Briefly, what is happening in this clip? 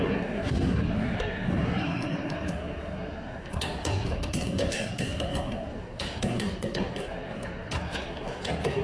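Small metal clicks and clinks of hand tools being handled and worked into a door lock.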